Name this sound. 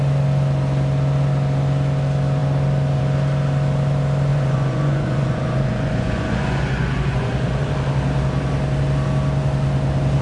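diesel engine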